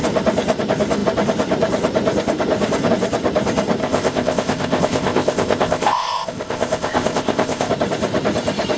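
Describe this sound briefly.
Baldwin WD 4-6-0 tank steam locomotive running under way, heard from its footplate: a steady, fast, even beat of exhaust and running gear with steam hiss.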